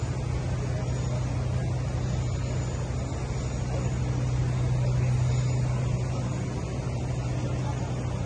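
A steady low mechanical hum: one constant low drone over a wash of noise, unchanging throughout.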